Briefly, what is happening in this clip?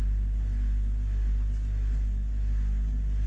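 Boeing 787-9 cabin noise with the GEnx-1B engines idling.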